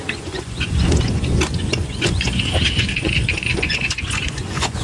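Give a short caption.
Close-up chewing of crunchy green papaya salad and fried pork: wet crunching and smacking, many small sharp clicks.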